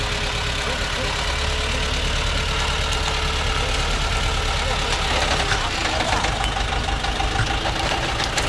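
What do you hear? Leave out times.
Diesel engine of a Thaco truck running under load as it crawls over steep dirt ground, heavily overloaded with acacia logs; a steady low engine drone that swells in places.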